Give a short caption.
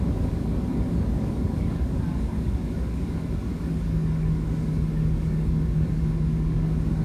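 Cabin noise of a Boeing 737-700 airliner moving on the ground: a steady low rumble of the CFM56 jet engines and airframe.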